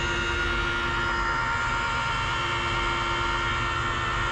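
Handheld rotary polishing machine running steadily with its pad on glossy black yacht paint, a constant whine.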